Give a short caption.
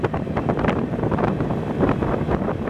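Wind buffeting the microphone on a moving small boat, in irregular gusts, over the steady low run of the boat's outboard motor.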